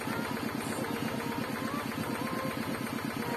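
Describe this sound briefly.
Coconut half scraped hard and fast against the serrated blade of a bench coconut grater: a steady, rapid rasping rhythm that sounds like a kuliglig hand-tractor engine running.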